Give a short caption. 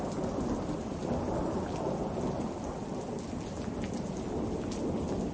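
Steady rain falling.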